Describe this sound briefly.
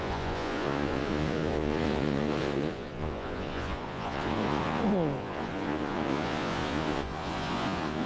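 Waves washing against a jetty.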